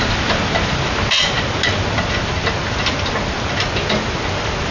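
Irregular light clicks and ticks from the loaded chain and jack as a car is lifted, with one sharp, louder click just over a second in.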